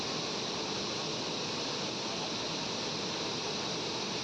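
Steady, loud, even din of running flour-mill machinery, a continuous rushing noise with no breaks or changes.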